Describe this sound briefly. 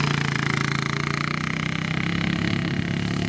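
Quad bike engine running at a steady pace as it drives toward the microphone.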